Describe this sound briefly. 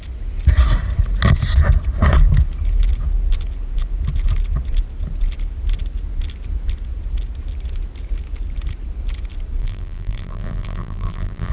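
Handling noise of a GoPro in its housing on a ski pole mount as it is carried: scratching and scraping of the camera and pole over a low rumble.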